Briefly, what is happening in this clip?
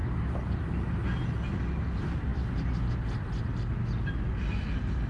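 Diesel locomotives running light, their engines making a steady low rumble as they roll across the bridge.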